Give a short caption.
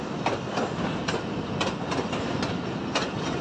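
Pakistan Railways Subuk Raftar Express railcar running along the track, heard from on board: a steady rumble of motion with constant clicking and clatter from the wheels on the rails.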